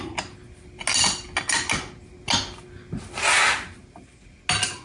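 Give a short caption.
Several short steel-on-steel clinks and knocks.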